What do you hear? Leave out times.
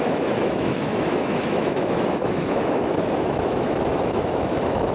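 Loud, steady rush of wind and road noise on a camera riding an electric hub-motor Honda CT90 conversion near its top speed of about 41 mph. There is no engine sound.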